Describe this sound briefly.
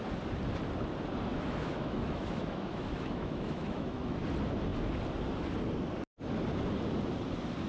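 Ocean surf breaking and washing up a sandy beach, a steady rushing noise mixed with wind buffeting the microphone.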